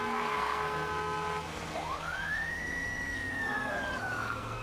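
A steady held tone for the first second and a half, then a police car siren gives one long wail about two seconds in: it rises quickly and falls slowly, over the low rumble of the car. The siren is signalling a car to pull over.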